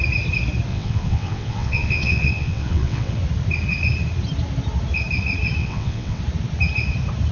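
An animal calling a short, high-pitched note over and over, every second or two, each note under half a second long, over a low, unsteady rumble of wind on the microphone.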